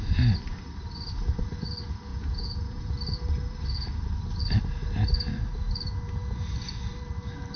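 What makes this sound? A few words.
cricket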